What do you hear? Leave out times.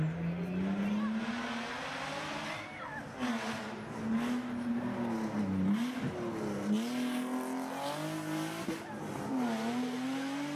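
Rally cars at full speed, a Škoda Fabia and a BMW E36 3 Series among them: engines revving high through the gears and dropping sharply on downshifts and braking, over and over.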